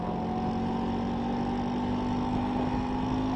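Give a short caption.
Vintage Vespa's two-stroke scooter engine running at road speed, heard from the rider's seat with wind rushing over the microphone; the engine note holds steady and climbs a few times as the scooter accelerates.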